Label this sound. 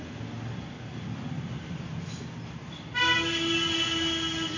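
horn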